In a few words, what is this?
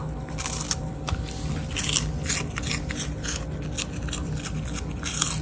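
dog chewing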